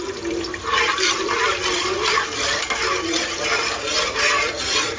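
Milk poured into an aluminium pot of butter-and-flour sauce, splashing, while a metal spoon stirs the sauce and scrapes against the pot.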